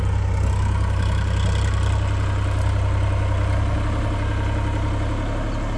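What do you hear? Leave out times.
Massey Ferguson 7250 DI tractor's diesel engine running steadily with a deep low drone while ploughing and turning.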